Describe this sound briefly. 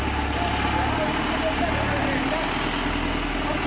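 Diesel engine of an older John Deere farm tractor running steadily at low revs.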